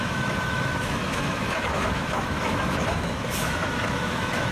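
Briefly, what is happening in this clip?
Scorpion automated side-loader garbage truck emptying wheeled carts: the engine and hydraulic arm run with an on-and-off whine as the grabber lifts, tips and lowers each cart, with repeated knocks and bangs from the carts.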